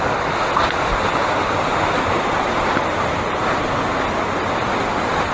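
Waterfall and stream water rushing steadily, with a brief tap about half a second in.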